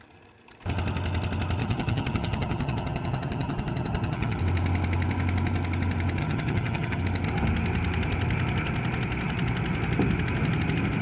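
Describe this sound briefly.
Diesel tractor engine working hard under a heavy load as it pulls a fully loaded trolley, a loud, rapid rattling beat over a deep drone.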